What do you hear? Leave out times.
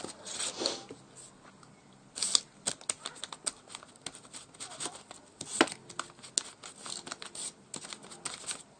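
Ink sponge dabbed and tapped again and again on die-cut card roses: irregular soft scratchy taps, with a few louder paper rustles as the pieces are moved.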